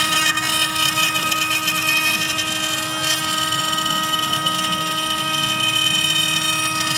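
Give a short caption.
CNC router spindle running at a steady high whine while its bit carves a wooden blank turning on the rotary axis, with a steady hiss of the cutting.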